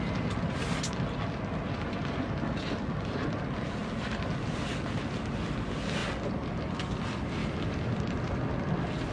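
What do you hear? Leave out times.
Steady rushing background noise, like wind or distant traffic, with a few sharp clicks and knocks.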